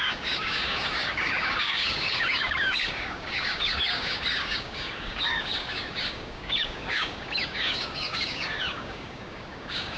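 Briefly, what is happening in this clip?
Birds chirping and twittering, many short overlapping calls in quick bursts that come and go.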